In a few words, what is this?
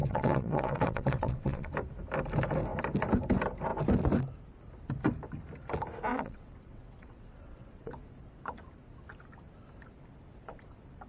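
boat knocks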